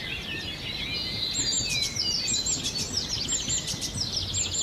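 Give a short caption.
A chorus of many songbirds singing at once, with overlapping chirps and fast trills that go on without a break.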